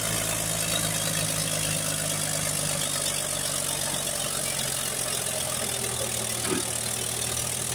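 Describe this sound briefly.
Caterpillar D6D crawler dozer's diesel engine running steadily while the dozer pushes wet clay.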